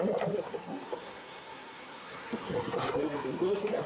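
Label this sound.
scuba bubbles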